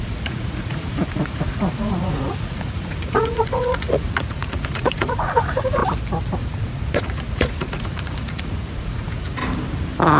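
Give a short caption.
Young Buff Orpington chickens clucking softly now and then.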